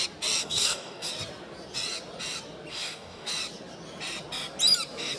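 Parrots squawking: a run of short, harsh calls, about two a second, with a couple of sharp rising calls about half a second in and near the end.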